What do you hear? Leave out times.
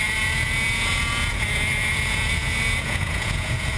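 Onboard sound of a shifter kart's TM K9c 125cc two-stroke engine running at racing speed through the gears.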